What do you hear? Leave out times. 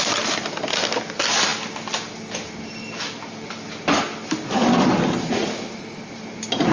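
Kitchen handling noise: irregular clicks, taps and light knocks of dishes, utensils and containers being moved, coming in clusters with a few soft rustling stretches.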